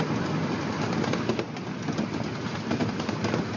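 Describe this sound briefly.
Small-gauge steam railway train rolling along its track: steady wheel-on-rail noise with a continuous clickety-clack of the wheels over the rails.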